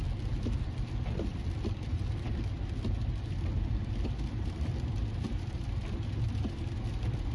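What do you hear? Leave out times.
Car driving on a rain-soaked freeway, heard from inside the cabin: a steady low road and tyre rumble, with rain hitting the windshield as scattered faint ticks.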